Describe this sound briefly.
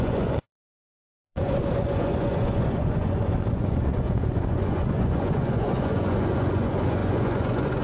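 Go-kart engine running steadily at speed, heard from the driver's seat.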